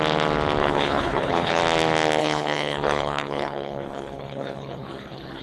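North American Harvard's Pratt & Whitney R-1340 nine-cylinder radial engine and propeller as the plane flies past overhead: a loud drone whose pitch falls as it goes by, fading away over the last few seconds.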